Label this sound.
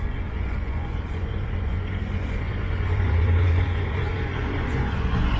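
tractor engine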